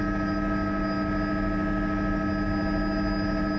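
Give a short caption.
Bell 206B JetRanger III helicopter in cruise, heard from inside the cabin: the steady whine of its Allison 250 turboshaft, with several held tones, over the low drone of the rotor and airframe.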